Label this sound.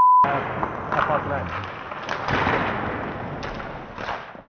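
censor bleep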